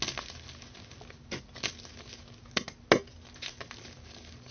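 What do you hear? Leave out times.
Blocks of dyed gym chalk crushed and crumbled between fingers.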